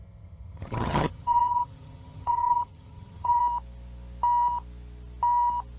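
A short burst of noise, then five short, identical high beeps, one each second, over a steady low hum. This is the countdown tone of a videotape leader.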